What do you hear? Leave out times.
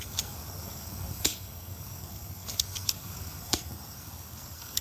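Sig Sauer MPX airsoft gun with a rolled cardboard tube taped over the muzzle, fired as single shots: about fifteen sharp cracks at irregular intervals, emptying the magazine.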